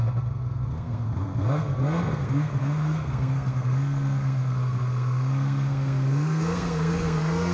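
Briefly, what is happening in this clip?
Polaris snowmobile engine running hard while the sled is ridden through deep powder.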